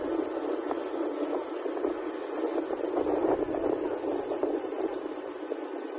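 Steady rushing wind and riding noise on a motorcycle rider's microphone while cruising along a road, with a few faint ticks and no clear engine note.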